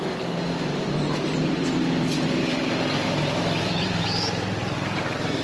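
A steady motor hum, an engine running at an even speed throughout.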